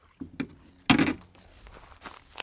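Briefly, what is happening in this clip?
Hollow knocks and scrapes from a plastic sit-on-top fishing kayak being handled at the water's edge.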